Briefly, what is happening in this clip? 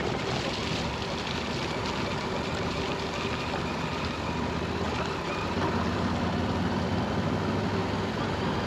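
Yamaha Ténéré 700's parallel-twin engine running as the motorcycle rides a gravel track, mixed with tyre and wind noise.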